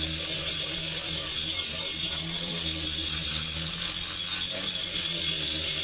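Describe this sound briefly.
Nova angle grinder with an abrasive disc grinding rust off a steel shovel blade: a steady high-pitched grinding hiss over a lower motor hum that swells and fades as the disc is worked across the metal.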